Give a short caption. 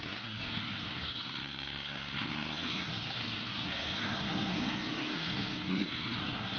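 A pack of motocross dirt bikes starting a race together: many engines revving hard and accelerating away at once, their pitches rising and falling over one another.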